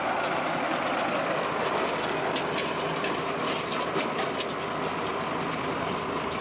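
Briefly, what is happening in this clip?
A tractor engine running steadily while it pulls a Kartar straw baler that is picking up paddy straw.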